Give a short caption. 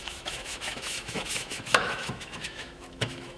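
Detailing brush scrubbing the wet, soapy plastic parts of a car's engine bay.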